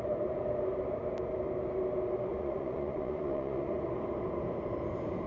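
Steady hum and rumble of an underground metro station platform, with a held drone of two tones and one faint tick about one and a half seconds in.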